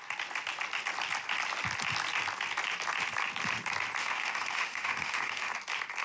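Audience applauding, a dense, even patter of many hands clapping.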